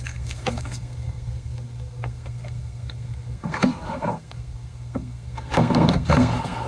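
Savannah monitor thrashing a rodent held in its jaws on loose substrate: scattered scratches and rustles, a sharp scuffle about four seconds in and a longer, louder bout of scuffling near the end, over a steady low hum.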